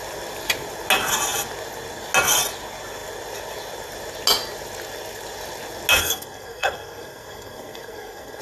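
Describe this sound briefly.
Metal spoons clinking sharply against a china plate about a dozen times, over the faint steady bubbling of sugar syrup at a rolling boil.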